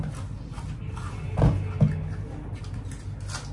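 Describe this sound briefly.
Several people chewing dry, crunchy spicy noodles: scattered crisp crunches and clicks.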